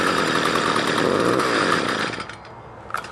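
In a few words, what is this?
string trimmer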